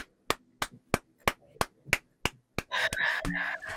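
One person clapping slowly and evenly, about nine claps at three a second. Near the end, a second or so of rough, noisy sound follows.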